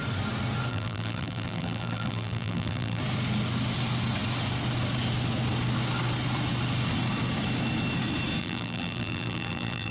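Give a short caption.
Union Pacific diesel locomotives passing close, with a steady low engine drone over the rumble of the train.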